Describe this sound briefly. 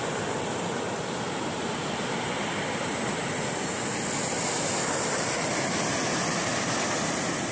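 Heavy monsoon surf breaking on a sandy beach.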